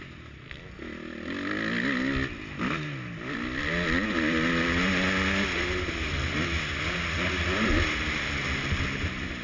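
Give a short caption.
Motocross bike engine heard from on board, revving up and dropping back again and again as the rider opens and shuts the throttle and shifts through the gears around the track, with a steady rushing hiss of wind over the microphone.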